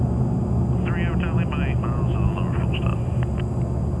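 Steady low drone of the blimp's engines heard from inside the gondola cabin, with faint voices in the background about a second in.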